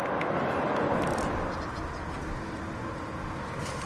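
Steady wind noise on the microphone, with faint splashing near the end as a hooked fish thrashes at the water's surface.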